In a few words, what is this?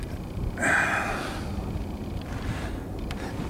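breathing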